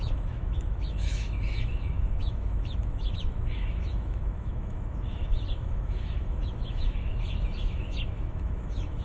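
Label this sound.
sparrow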